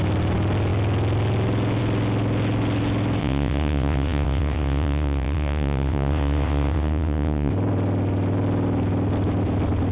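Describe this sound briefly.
Motorcycle engine heard from a helmet-mounted camera, its revs rising and falling again and again through gear changes over a loud, steady low rumble.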